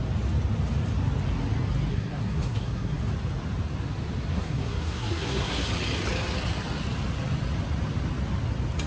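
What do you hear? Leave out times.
Street traffic: a steady low rumble of passing vehicles.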